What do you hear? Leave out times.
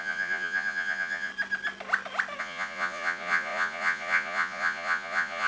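Male Malinois Waterslager canary singing.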